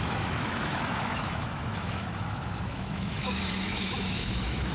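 Road traffic passing: a steady wash of vehicle engine and tyre noise, with an engine hum becoming more prominent about three and a half seconds in.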